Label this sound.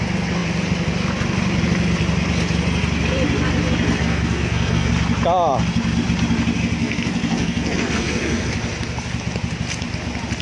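engine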